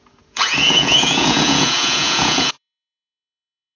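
Electric hand mixer switched on about half a second in, its motor whine rising as it speeds up, then running steadily with its beaters whisking chickpea water and sugar in a glass bowl. The sound cuts off suddenly after about two seconds.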